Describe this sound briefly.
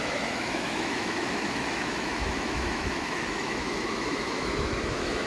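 Floodwater rushing over a flooded park field in a steady roar of churning rapids, with a few low buffets of wind on the microphone.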